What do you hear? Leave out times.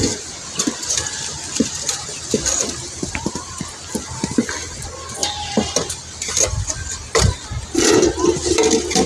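Wooden stirring stick knocking and scraping in a metal cooking pot: soft, irregular taps and clicks.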